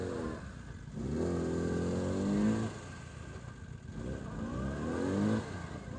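Lada Niva's four-cylinder engine revving hard in three bursts, the longest in the middle, as the car churns through deep mud with the wheels spinning; it is bogging down and not making it through.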